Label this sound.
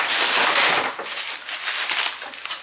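shopping bag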